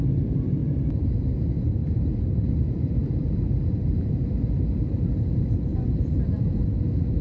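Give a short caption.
Airliner cabin noise during the final approach and landing: a steady, loud low rumble of the jet engines and airflow heard from a seat by the wing.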